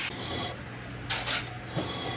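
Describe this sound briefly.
Rotary handpiece spinning a pink abrasive cone against the inside of a gold ring.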